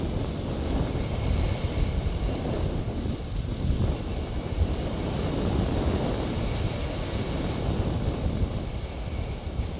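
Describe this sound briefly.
Wind buffeting an action camera's microphone as it is carried through the air under a tandem paraglider in flight.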